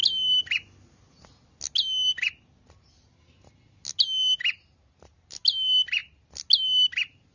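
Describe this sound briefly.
Caged ashy tailorbird calling over and over.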